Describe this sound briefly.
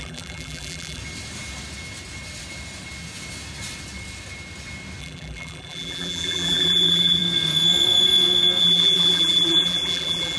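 Freight train of covered hopper cars rolling past, with a steady rumble of wheels on rail.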